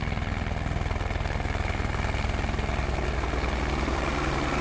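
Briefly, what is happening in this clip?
Single-engine light helicopter flying in close and setting down on a helipad, its rotor and turbine running loudly and steadily throughout; the rotor keeps turning after touchdown.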